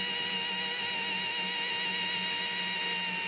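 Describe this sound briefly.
Husqvarna 536 Li XP 36-volt battery chainsaw cutting through a log at full speed: a steady high electric whine whose pitch sags slightly and wavers as the chain bites into the wood.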